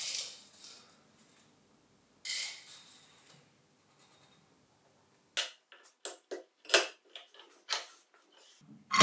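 Bar clamps being handled and adjusted on a glued-up frame on a wooden workbench. Two soft rustling scrapes come first, then a run of light clicks and knocks from about five and a half seconds in, with the loudest knock near the end.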